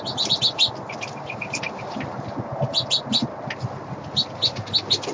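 Small birds chirping: short, high chirps in quick runs about half a second in, around three seconds in and near four and a half seconds in.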